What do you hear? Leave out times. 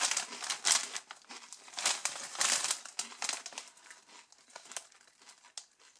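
Lorenz Crunchips crisp bag crinkling as it is handled and turned over in the hands.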